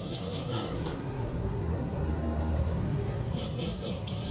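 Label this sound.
bird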